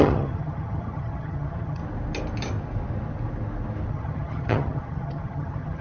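Light clinks and knocks from handling small glass candle jars and a metal wick bar: one louder knock at the start, then a few faint ticks about two and four and a half seconds in, over a low steady hum.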